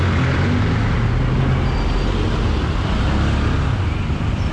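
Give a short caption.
Motorcycle engine running steadily while riding, its low hum shifting a little in pitch, over steady road and wind noise.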